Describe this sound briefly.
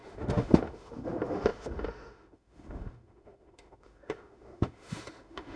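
Hollow plastic knocks, clicks and scrapes as the removed plastic scanner and document-feeder unit of an Epson WF-4740 printer is turned over and handled.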